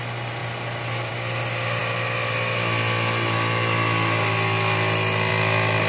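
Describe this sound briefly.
Bench grinder running with a steady motor hum while its wire wheel scrubs rust off a motorcycle exhaust pipe pressed against it, a scraping hiss over the hum.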